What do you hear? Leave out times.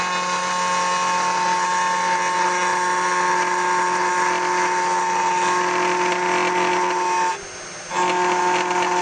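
500 W CNC router spindle with a 3 mm end mill, milling into a coconut shell: a steady motor whine with the rasp of the bit cutting shell and husk fibre.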